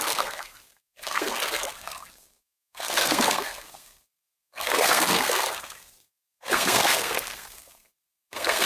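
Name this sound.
water splash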